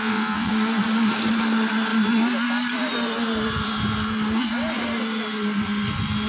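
Electric concrete needle vibrator running with a steady, unbroken hum, its poker immersed in freshly poured wet concrete.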